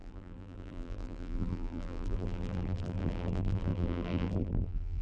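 Mountain bike descending a dirt trail: wind rushing over the microphone and tyres rumbling over the ground, growing louder as the bike picks up speed about a second in, with scattered rattles from the bike and a sharp clatter near the end.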